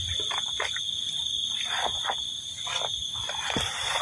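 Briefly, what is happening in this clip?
Steady high-pitched chorus of insects, crickets and the like, with scattered soft clicks and rustles of handling.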